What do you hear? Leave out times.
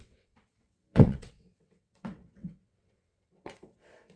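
A room door being opened and passed through: a series of short knocks and thumps.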